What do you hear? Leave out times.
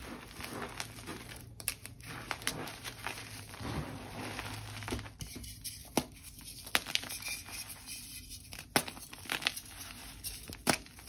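Blocks of dyed gym chalk being crushed and crumbled by hand: a dense, irregular run of dry crackles and crunches as chunks snap apart and grind into powder between the fingers.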